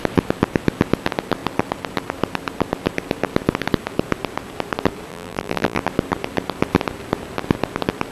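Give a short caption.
Crackling radio static: dense, irregular clicks over a steady low hum, the sound of an analog FPV video link recorded with interference.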